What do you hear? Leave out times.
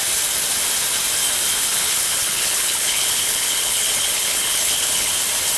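Hot shower running: water spraying in a steady hiss, heard from inside the enclosed, echoing shower stall.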